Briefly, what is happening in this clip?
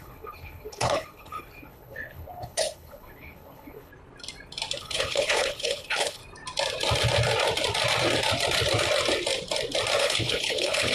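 Domestic sewing machine stitching lace trim onto a blouse: two long runs of steady stitching.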